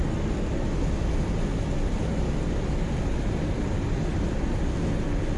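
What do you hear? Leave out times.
In-cabin drive noise of a VW Gol with the 1.6 CHT engine: engine running at a steady road speed under tyre and road rumble. The car is down on power, which the driver blames on the carburettor.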